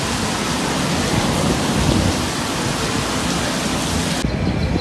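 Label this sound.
ambient noise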